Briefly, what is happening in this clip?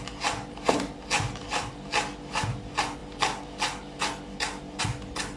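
Kitchen knife cutting carrot into thin strips on a cutting board.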